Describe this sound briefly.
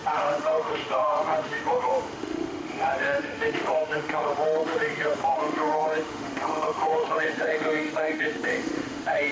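A man talking almost without pause, with the engines of solo sand-racing motorcycles running steadily underneath.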